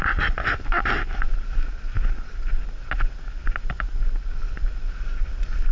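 Footsteps in snow at a walking pace, with wind rushing on the body-worn action camera's microphone.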